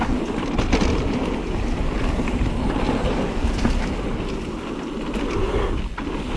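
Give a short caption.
Wind buffeting the microphone over a steady, heavy rumble of movement, with frequent short knocks and scrapes throughout.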